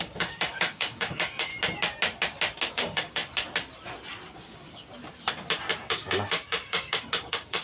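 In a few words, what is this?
tool tapping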